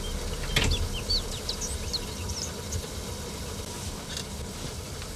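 Car engine running with a low, steady rumble, a single thump about half a second in, and birds chirping briefly over it.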